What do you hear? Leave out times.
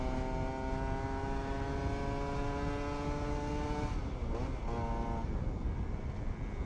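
Two-stroke motorcycle engine running on the move, its note rising slowly as the bike gathers speed.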